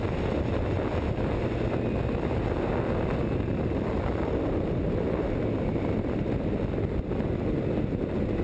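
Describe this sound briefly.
Snowmobile engine running at speed with a steady drone, under a constant rush of noise.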